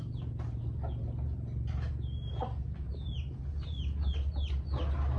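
Chicken peeping: a run of short, high calls that slide downward, coming faster near the end, over a steady low hum.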